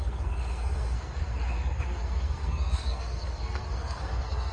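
Outdoor field ambience: a steady low rumble, with faint bird chirps and, from about three seconds in, a high twittering bird call.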